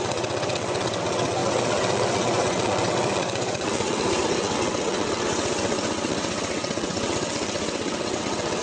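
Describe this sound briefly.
Motorized rice thresher running loudly and steadily, its spinning drum stripping grain from bundles of rice stalks as they are fed in.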